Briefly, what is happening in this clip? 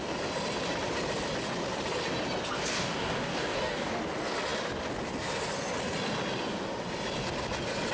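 Freight train cars, mostly covered hoppers, rolling past at close range. Steel wheels run on the rail with a steady, loud rumble and an occasional click-clack over rail joints.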